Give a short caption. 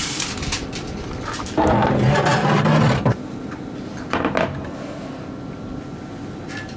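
Metal kitchen utensils scraping and clinking against a pan in bursts.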